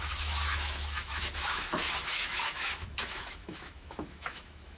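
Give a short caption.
Paintbrush scrubbing across a large canvas in quick repeated strokes, a dry scratchy rubbing that comes in three stretches with short pauses between.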